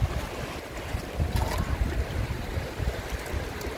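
Wind buffeting the microphone in irregular gusts over the steady wash of surf on an open beach.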